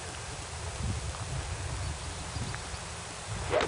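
A golf iron striking a ball once, a single sharp click near the end, over low steady background noise.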